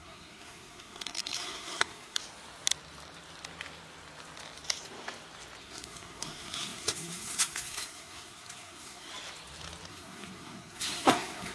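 A cat crunching dry kibble from a plastic container: scattered small clicks and crackles at irregular intervals, with a louder crackle near the end.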